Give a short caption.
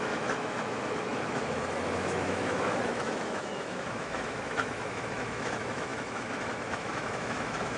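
Steady rumbling cabin noise inside a moving bus in a snowstorm: engine, tyres and wind blend into one continuous din.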